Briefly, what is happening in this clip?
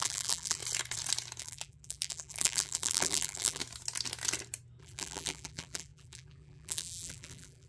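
Foil wrapper of a Garbage Pail Kids Chrome trading-card pack crinkling as it is torn open and the cards are slid out, in several bursts of crackling.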